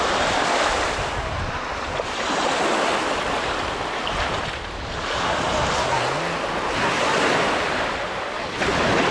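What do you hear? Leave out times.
Ocean surf washing onto a sandy beach, rising and falling in slow swells, with wind noise on the microphone.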